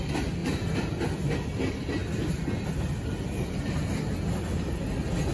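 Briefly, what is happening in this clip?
Freight train cars, boxcars and covered steel coil cars, rolling slowly past: a steady low rumble of wheels on rail.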